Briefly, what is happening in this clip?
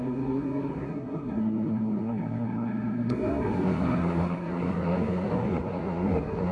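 MZ ETZ 250's single-cylinder two-stroke engine pulling hard under the rider. Its pitch climbs through each gear and drops back at several shifts, with wind rushing past.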